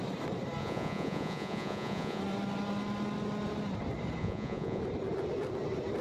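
Rotax two-stroke kart engine at full throttle, its pitch climbing steadily as the kart accelerates down a straight, then breaking off about four seconds in as the driver lifts off for the next corner.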